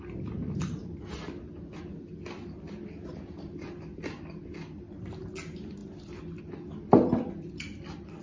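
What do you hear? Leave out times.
Close-miked eating sounds of a man eating rice and curry with his hand: chewing, wet mouth clicks and smacks, and fingers working the rice, over a steady low hum.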